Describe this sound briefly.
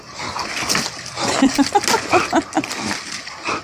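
A dog worrying a leafless branch: twigs rustling and scraping on the ground.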